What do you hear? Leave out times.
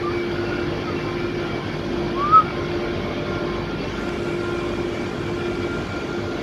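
Steady machinery drone from a thermal power plant.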